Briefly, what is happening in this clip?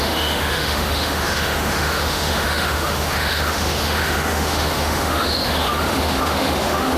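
Small birds chirping over and over, short high calls throughout.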